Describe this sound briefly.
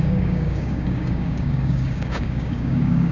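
Cattle lowing in the pens, a steady overlapping drone of low moos.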